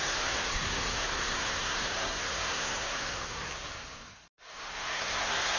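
Steady rushing hiss of a fountain's water spray, which fades out to a moment of silence about four and a half seconds in and then comes back.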